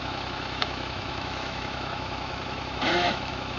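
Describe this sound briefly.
Radio-controlled model speedboat's motor running in bursts of throttle.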